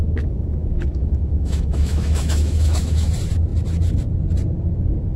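Intermittent rustling and crackling, as of leaves and undergrowth being brushed or stepped through, over a steady low rumble.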